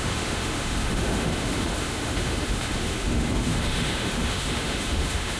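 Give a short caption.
Heavy rain falling on a street: a steady hiss with low rumbling swells.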